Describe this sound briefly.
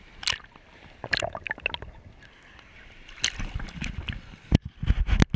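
Sea water sloshing and splashing around a swimmer's camera at the water's surface: a steady muffled hiss.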